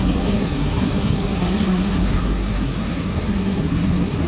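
Steady, even mechanical hum of machinery running at an industrial works with storage silos, holding one pitch throughout.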